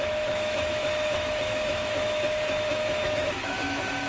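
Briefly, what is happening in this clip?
Atomic U300 3D printer printing.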